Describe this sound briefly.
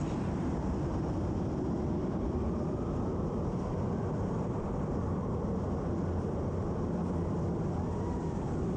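Big Thunder Mountain mine-train roller coaster running along its track, heard from a seat on the moving train: a loud, steady rumble of wheels on rails mixed with wind on the camera.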